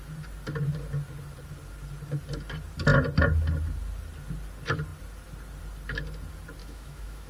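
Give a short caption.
Scattered clicks and knocks of hands working plastic and metal parts at the base of the windscreen, fitting the plastic cowl panel.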